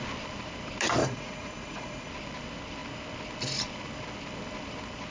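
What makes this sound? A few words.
robot servo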